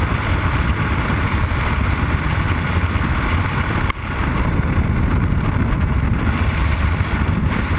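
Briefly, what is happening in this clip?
Skydiving freefall wind rushing over the camera's microphone: a loud, steady roar of air.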